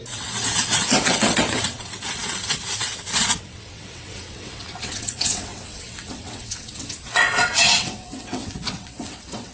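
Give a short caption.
Dry coconut pieces frying in ghee in a small iron pan.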